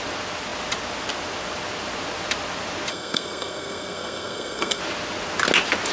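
Small plastic makeup containers being handled: a few faint scattered clicks and taps, then one sharp, louder click near the end.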